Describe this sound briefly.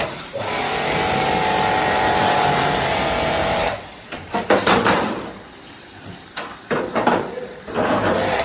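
Small electric pressure washer running, its pump humming under the hiss of the water jet as it sprays the plastic front grille of a split AC.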